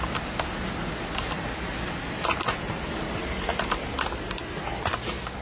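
Irregular light clicks and taps from someone moving with a handheld camcorder, over a steady low hum. The clicks come in small clusters, the loudest about two seconds in.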